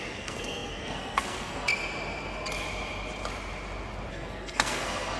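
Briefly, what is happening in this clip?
Badminton rally.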